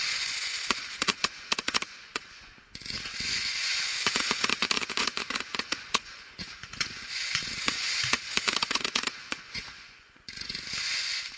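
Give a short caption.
Fireworks display: sharp bangs and dense crackling from aerial shells.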